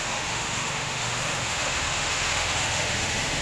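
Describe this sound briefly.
Heavy rain falling steadily on a flooded street, a dense even hiss, with a low rumble underneath at times.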